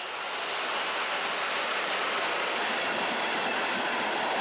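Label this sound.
steam train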